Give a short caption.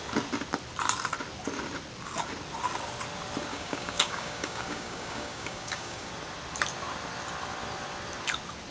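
Crisp Marie biscuit bitten and chewed.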